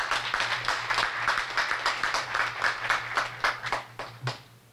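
People applauding, with dense clapping that thins out and dies away about four and a half seconds in.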